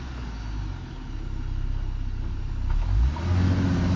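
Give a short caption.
Jeep Gladiator's engine revving up in several bursts as it crawls through deep mud ruts.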